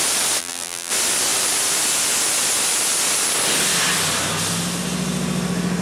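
Twin-turbocharged 428 Windsor small-block Ford V8 on an engine dyno at the end of a full-power pull. It is loud at high rpm with a high whine on top; about three and a half seconds in the throttle closes, the pitch falls away, and the engine settles to a lower, steady low-rpm run.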